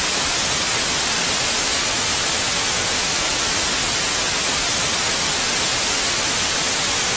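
Steady, even hiss of white noise, like television static, with no tone or rhythm in it.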